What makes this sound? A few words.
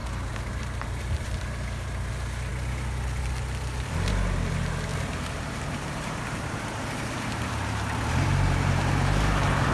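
motorhome engine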